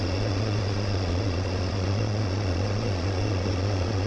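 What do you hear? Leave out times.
Cockpit noise of an ATR 72-500 in flight: the twin turboprops and their propellers drone steadily as a strong low hum, with faint high steady whines above it.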